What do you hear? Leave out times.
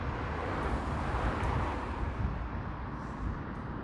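Steady city traffic noise heard from a bridge.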